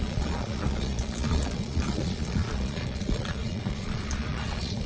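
Wooden spoon stirring flour into water and oil in a stainless steel bowl: faint, soft scraping and patting of the wet flour mixture.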